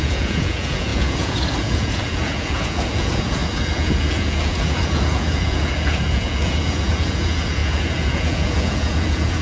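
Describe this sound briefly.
Loaded grain hopper wagons of a freight train rolling past.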